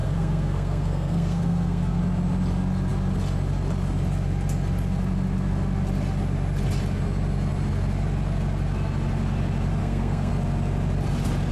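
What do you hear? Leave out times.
A New Bus for London diesel-electric hybrid double-decker running, heard from inside the passenger cabin: a steady low drone, with a hum just above it that wavers slowly.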